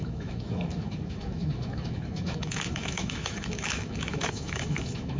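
A short burst of rustling and clicking about two and a half seconds in, with one sharp click, over a steady low background hum.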